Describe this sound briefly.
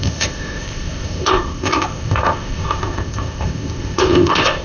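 A 9/16 spanner tightening the fixing nuts of a cylinder mower's deflector plate: irregular metallic clicks and taps in small clusters.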